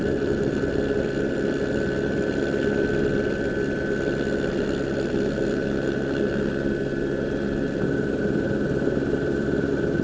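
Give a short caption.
Steady engine drone: an even hum with a thin high whine above it, holding the same pitch throughout.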